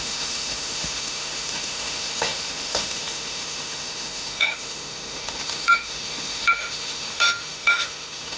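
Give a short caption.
Vegetables sizzling and frying in a pan while being stirred.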